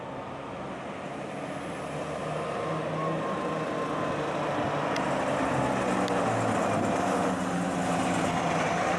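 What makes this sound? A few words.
fire engine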